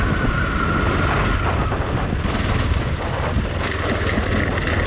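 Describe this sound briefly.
Motorcycle engine running under way on a rough gravel track, with wind buffeting the microphone and scattered knocks and rattles from the bumps.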